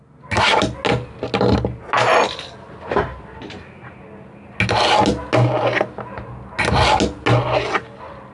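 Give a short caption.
Wooden fingerboard being flicked through tricks on a hard surface: irregular sharp clacks as the deck pops and lands, mixed with short scrapes and rolls of its small wheels, with a couple of brief pauses.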